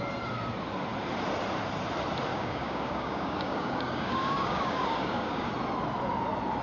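An emergency-vehicle siren wailing, its pitch sliding slowly down and then climbing again near the end, over a steady hiss of road traffic.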